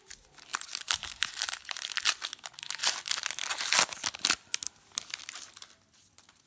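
Foil trading-card pack wrapper crinkling and tearing as it is pulled open by hand: a dense run of sharp crackles lasting about four seconds, then dying away.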